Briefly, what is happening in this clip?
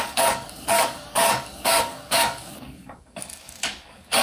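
Epson EcoTank ET-3850 inkjet printer running an automatic two-sided print job. It makes whirring mechanical passes that start and stop.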